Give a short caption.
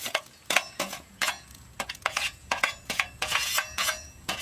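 Metal spatula scraping chili-marinated pork pieces off a steel tray into a wok and stirring them, with many short scrapes and clinks of metal on metal and a sizzle as the meat hits the hot pan.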